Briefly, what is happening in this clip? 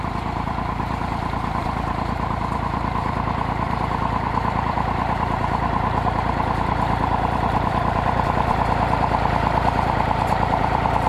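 Vintage Massey Ferguson 35 tractor engine running steadily while it tows a harrow, growing louder as the tractor comes closer.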